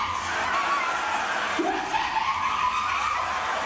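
Several drawn-out, wavering vocal cries over loud crowd noise.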